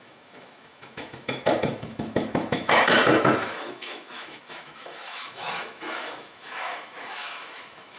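A thin pine panel being pressed and shifted into place on top of a small wooden box held in a frame clamp: a quick cluster of wooden knocks and scrapes about a second in, loudest near the middle, then a few softer strokes of hands rubbing over the wood.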